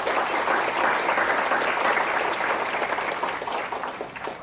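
Room of guests applauding, swelling at once and dying away near the end.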